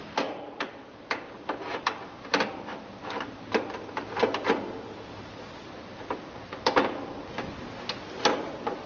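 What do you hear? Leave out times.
Irregular metallic clicks and taps of pliers working the push-on wire connectors onto an AC condenser's run capacitor terminals.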